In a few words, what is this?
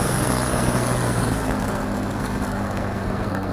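model airplane engine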